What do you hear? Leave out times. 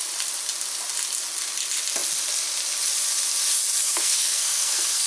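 Shredded oyster mushrooms frying in hot oil with onion and garlic in a stainless steel pot: a steady sizzle, with scattered light knocks and scrapes as the mushrooms are added and stirred with a silicone spatula.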